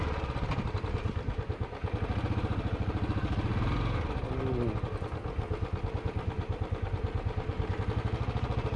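Motorcycle engine running at low speed with a steady, even pulse as the bike picks its way over a rough, stony dirt track.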